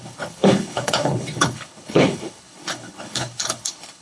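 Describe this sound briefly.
Scattered small metal clicks and ticks of a hex key turning in the grub screws on a metal focuser bracket as they are tightened.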